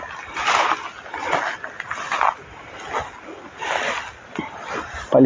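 Tall grass and brush swishing and rustling as a person walks through it, in soft irregular swishes about a second apart.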